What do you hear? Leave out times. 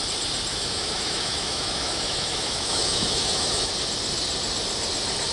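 A steady, high-pitched chorus of insects at dusk, with an evenly pulsing trill above it.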